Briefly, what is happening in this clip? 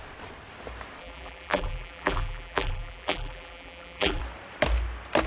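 Scattered clicks and clatters of gear being handled on a metal mounting panel.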